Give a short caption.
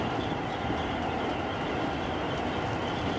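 JR East 205 series electric train running at speed, heard inside the front car behind the driver's cab: a steady rumble of wheels on rail with faint high tones held steadily above it.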